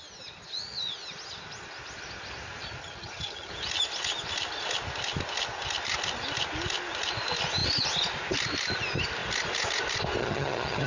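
Keikyu electric commuter train approaching, its rumble growing steadily louder, with irregular sharp clicks in the second half. Birds chirp high above it, mostly near the start.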